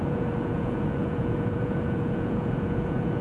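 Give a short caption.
Jet airliner cabin noise on final approach: the engines and rushing air make a steady din, with a constant whine running through it.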